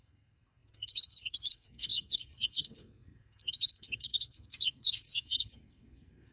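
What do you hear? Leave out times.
European goldfinch of the black-headed form singing.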